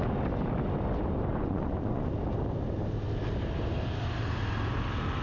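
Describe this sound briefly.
Steady wind noise on the microphone of a camera on a moving motorcycle, heavy and low.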